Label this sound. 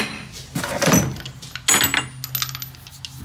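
sockets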